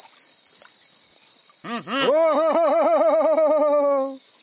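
Night insects chirring steadily in one high, even tone. About two seconds in, a loud pitched call with a rapid, regular warble joins them, holds for about two and a half seconds and then stops.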